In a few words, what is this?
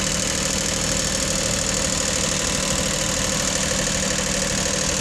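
tractor engine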